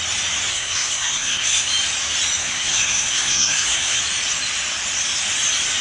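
A large flock of European starlings chattering: a steady, dense din of many overlapping high calls and whistles.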